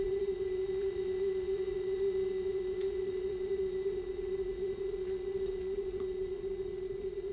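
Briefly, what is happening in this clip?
A single steady pure tone held as a drone in an electro-acoustic improvisation.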